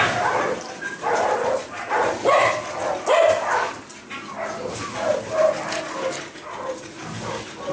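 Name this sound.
dog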